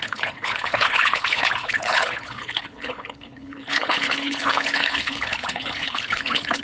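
Water sloshing and splashing in a shallow plastic tub as a hand swishes and scrubs a small toy vehicle in it. It comes in two spells of a few seconds, with a short lull about two and a half seconds in.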